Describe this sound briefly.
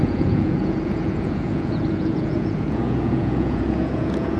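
Railway station ambience.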